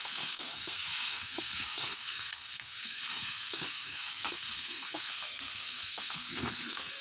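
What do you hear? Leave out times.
Onions and garlic paste sizzling in hot oil in a kadai, with a metal spatula scraping and clicking against the pan as it is stirred.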